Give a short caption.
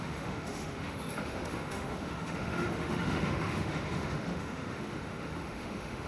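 Train passing close by on the tracks.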